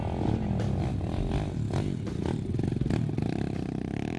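Pit bike engine running and revving unevenly, settling to a steadier note near the end.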